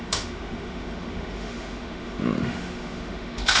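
A single sharp click of a small tool against the open laptop's parts about a third of a second in, then faint handling sounds, and a short rustle near the end.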